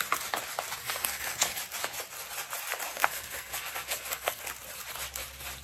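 Diamond painting canvas being rolled up by hand: soft, irregular crinkling and small ticks as the canvas and its cover film are handled.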